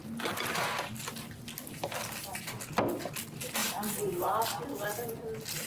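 Indistinct low conversation with scattered small clicks and knocks, a sharp click about three seconds in being the loudest.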